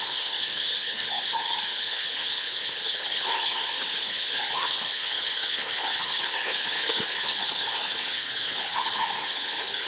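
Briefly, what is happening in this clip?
Forest ambience: insects drone steadily with a thin high whine.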